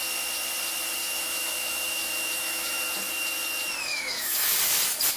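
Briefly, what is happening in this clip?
Fadal CNC mill cutting plastic handle blanks, its spindle running with a steady high whine.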